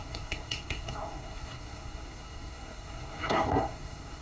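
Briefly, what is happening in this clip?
Plastic flour sieve being shaken and tapped over a plastic mixing bowl.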